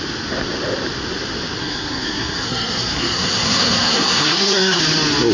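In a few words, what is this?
tricopter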